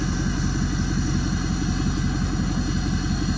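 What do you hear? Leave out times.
A vehicle engine running steadily.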